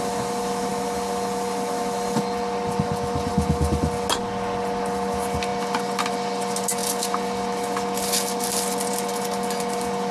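Steady electrical hum under quiet handling noises: a run of soft low thumps ending in a sharp knock about three and a half seconds in as a stainless steel bowl is set down on the towel-covered table, then light scattered rustles and ticks as paper scraps are handled.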